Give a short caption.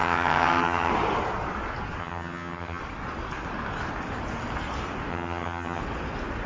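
Street traffic, with one car passing close by.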